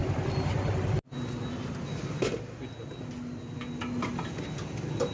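Motor vehicle engine and road noise while driving, cut off abruptly about a second in. Quieter street traffic follows, with a few sharp knocks and a short steady tone near the middle.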